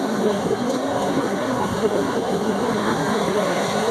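Steady whir of lab ventilation and equipment cooling fans, with a constant mid-pitched hum over an even rushing noise.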